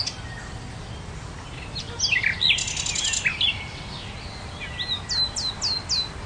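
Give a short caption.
Songbirds singing.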